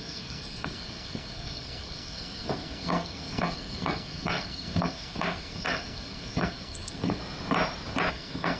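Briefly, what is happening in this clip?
Knife chopping shaved dark chocolate against a wooden cutting board.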